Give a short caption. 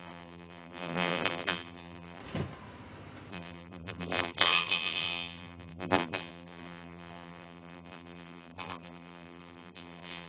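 Irregular metal clanks, knocks and scrapes from a bare steel trike frame being lifted, shifted and set over a motorcycle engine.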